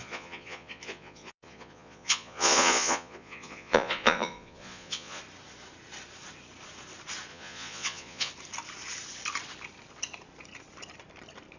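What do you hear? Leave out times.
Close-miked slurping of noodles and beef bone broth (seolleongtang), with wet chewing between. There are several loud slurps.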